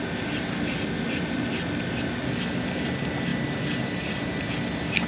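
Steady rushing of a shallow, rocky mountain river.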